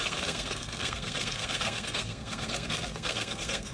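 Dry seasoning shaken from a packet and sprinkled over a platter of seafood: a continuous fine, crackly rustle of granules landing.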